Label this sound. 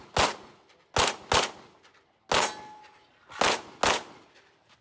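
pistol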